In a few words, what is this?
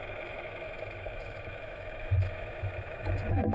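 boat engine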